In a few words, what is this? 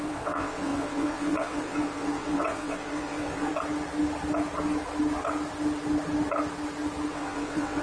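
soldering iron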